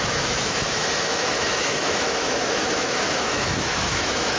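Miele Triflex HX2 cordless stick vacuum running steadily in Eco mode, an even motor and airflow noise that the owner calls really soft and relaxed.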